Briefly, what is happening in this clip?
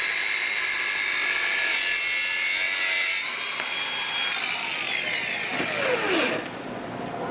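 Cordless Makita angle grinder with a cut-off disc spinning up and cutting through a steel rod held in a vise, a steady high-pitched grinding.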